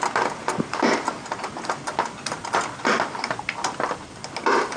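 Scissors clicking and snipping at thin electrical wires: a string of irregular sharp clicks, the loudest near the end.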